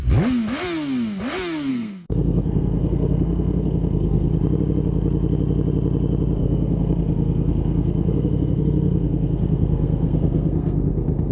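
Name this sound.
motorcycle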